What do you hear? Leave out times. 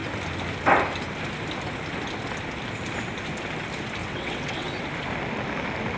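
Steady hiss of light rain falling on open lake water.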